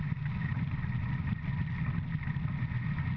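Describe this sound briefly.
Steady, loud running noise of steam locomotive 475.179's driving wheels and side rods at about 100 km/h, a dense low rumble and clatter heard close up beside the wheels, with no single knocks or chuffs standing out.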